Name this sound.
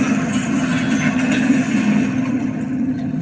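motor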